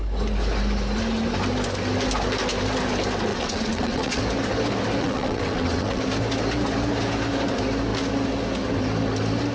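Off-road vehicle engine running steadily at low revs, a constant low hum whose pitch wavers only slightly; it settles in about half a second in.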